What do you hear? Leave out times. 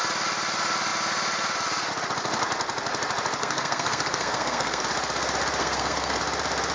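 Stothert and Pitt W28 Mk 1 roller's engine and belt drive running steadily on a test stand.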